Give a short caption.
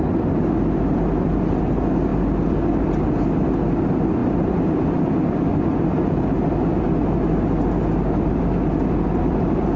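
Steady cabin noise of an Airbus A320-family jet airliner in cruise: the even, deep rush of the jet engines and the airflow over the fuselage, heard from a window seat over the wing.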